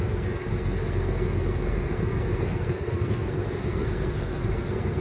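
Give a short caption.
Ship's engines running with a steady drone and a constant mid-pitched hum over a low, uneven rumble.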